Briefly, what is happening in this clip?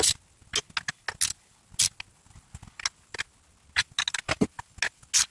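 Irregular metallic clicks and clinks of a hand wrench running a 10 mm nut down onto the water pump housing stud.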